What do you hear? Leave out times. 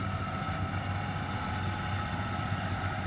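Tractor engines running.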